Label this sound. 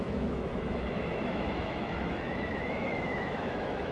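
applause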